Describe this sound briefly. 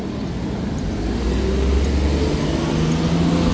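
Road traffic: a car passes close by.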